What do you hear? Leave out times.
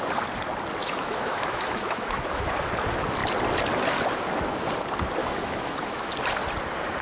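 Sea water splashing and rushing along a moving canoe, a steady wash with small splashes and clicks scattered through it, rising and falling in slow swells, with some wind on the microphone.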